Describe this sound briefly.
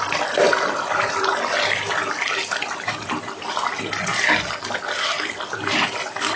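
Thin potato curry simmering in a pan, bubbling and popping as it is stirred with a silicone spatula.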